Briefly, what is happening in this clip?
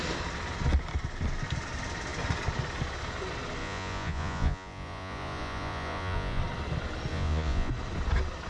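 Honda motorcycle engine idling steadily.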